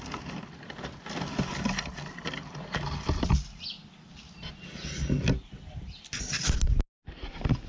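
Dry leaves and twigs rustling and crackling as a handheld camera moves through a leaf-strewn flower bed, with scattered sharp crackles throughout. A louder burst comes about seven seconds in, followed by a brief dropout.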